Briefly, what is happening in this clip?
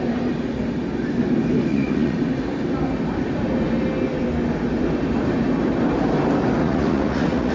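Express train's passenger coaches rolling past as the train pulls out, their wheels rumbling steadily on the rails with a clickety-clack over the rail joints. The sound grows slowly louder as the train gathers speed.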